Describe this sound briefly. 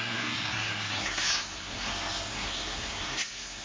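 Penny-sized hail pelting down in a heavy storm: a loud, steady hiss of stones striking.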